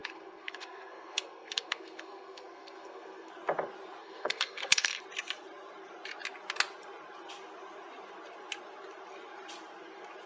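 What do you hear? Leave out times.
Small screwdriver clicking and scraping on the tiny screws of a Retekess V115 radio's plastic back case as they are backed out, with screws set down on a wooden board. Scattered sharp clicks and ticks.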